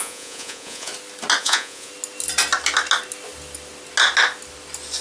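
Small bowls being picked up and set down on a stone kitchen countertop: a scattered series of short clinks and knocks, the loudest pair about four seconds in.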